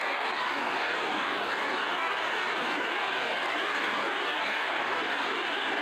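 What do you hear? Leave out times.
Shallow brook babbling over rocks and pebbles: a steady rush of running water.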